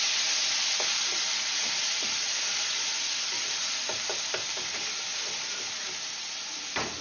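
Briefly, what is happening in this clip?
Wet onion paste sizzling hard in very hot mustard oil in a kadai as it is stirred with a wooden spatula. It is a loud, even hiss that slowly dies down as the first burst of steam passes.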